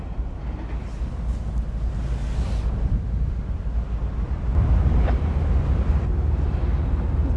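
CSX diesel freight locomotives approaching, their engines a low rumble that grows louder about four and a half seconds in, with wind buffeting the microphone.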